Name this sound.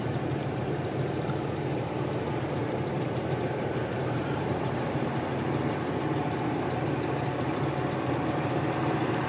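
ship engine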